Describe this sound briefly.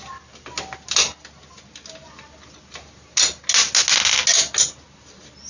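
Sharp metallic clicks and clatter from hand work on a spoked motorcycle rear wheel.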